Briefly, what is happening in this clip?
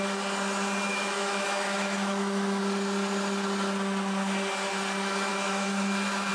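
Bosch random orbital sander running steadily with a constant hum, its pad sanding surface rust off a table saw's metal table.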